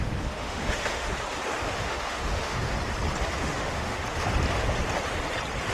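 Sea waves washing steadily against a boulder beach, with wind noise on the microphone.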